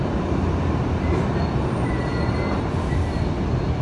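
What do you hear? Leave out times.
Trensurb electric commuter train running, a steady rumble and rattle heard from inside the carriage.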